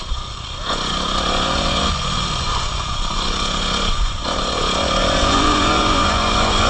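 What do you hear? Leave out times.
Motocross bike engine revving hard and backing off over and over, its pitch climbing and falling sharply with throttle and gear changes.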